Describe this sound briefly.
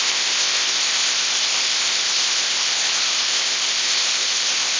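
Steady static hiss with no other sound in it: the recording's own noise, with no clicks or knocks from the jack.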